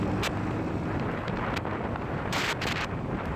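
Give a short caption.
Motorcycle riding at speed with wind buffeting the microphone.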